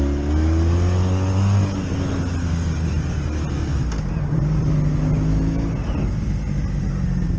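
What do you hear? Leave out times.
1985 Honda V65 Sabre's 1100cc V4 engine under way.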